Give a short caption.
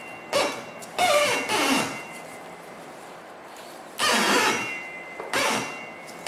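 Thin jute string being pulled taut and wound over a multi-break cylinder shell break by hand.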